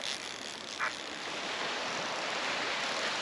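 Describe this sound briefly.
Surf breaking and washing up the beach, swelling and fading with each wave, with wind buffeting the microphone.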